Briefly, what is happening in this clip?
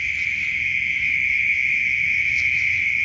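Steady night chorus of insects, a continuous high-pitched cricket-like trill.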